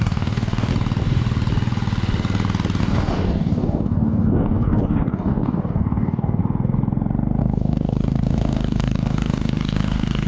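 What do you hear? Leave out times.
Motorcycle engine running steadily at low speed.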